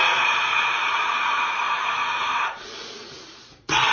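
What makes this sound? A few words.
breath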